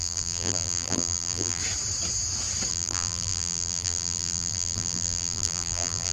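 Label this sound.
insects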